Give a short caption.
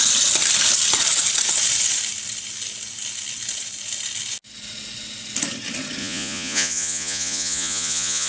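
Battery-powered plastic toy trains running on plastic track: a loud, hissy rattle of small motors, gears and wheels that drops away and starts up again several times.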